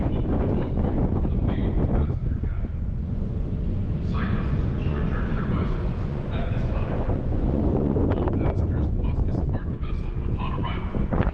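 Strong wind buffeting the microphone on the open deck of a moving ferry, a continuous low rumble, with indistinct voices coming through in places.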